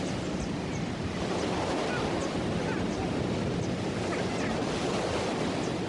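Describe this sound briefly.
Small waves breaking and washing up onto a sandy beach.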